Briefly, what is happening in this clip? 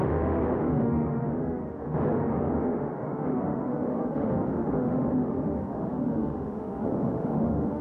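Rolling thunder from a nearby lightning strike.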